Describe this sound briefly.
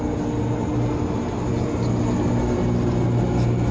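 Fujikyu Railway electric commuter train standing at the platform with its doors open, its on-board equipment humming steadily with a few low steady tones and fan-like noise.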